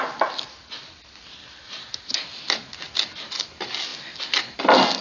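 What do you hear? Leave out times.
Hands mixing flour, semolina and water into a dough in a glazed earthenware bowl: irregular rubbing and scraping with soft knocks against the bowl, a few of them louder.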